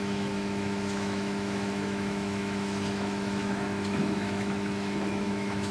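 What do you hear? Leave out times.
Steady electrical hum made of several constant low tones, over faint background noise with a few small scattered clicks.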